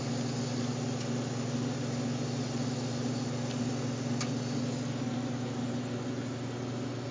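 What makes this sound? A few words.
bandsaw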